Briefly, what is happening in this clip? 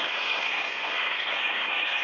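Aftermath of a large street bomb blast: a loud, steady rushing noise.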